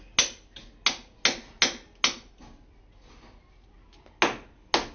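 Hammer striking a cold chisel to break out cast concrete: sharp metallic knocks, about seven in quick succession, then a pause of nearly two seconds and two more strikes near the end.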